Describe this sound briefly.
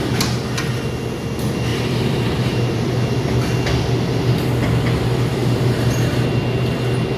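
Presstek Dimension 225 computer-to-plate unit running, a plate moving through its rollers: a steady mechanical hum with a faint high whine.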